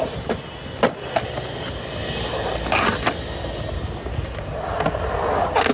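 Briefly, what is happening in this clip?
Skateboard rolling around a concrete pool bowl, the wheel rumble swelling and fading with each pass over the walls, broken by sharp clacks of the board and trucks against the pool coping.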